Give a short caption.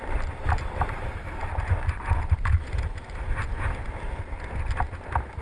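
Fat-tyre mountain bike riding over snow, rocks and leaf litter: the tyres roll with a steady hiss, the bike rattles with frequent small clicks and knocks, and low thumps come as it rides over bumps.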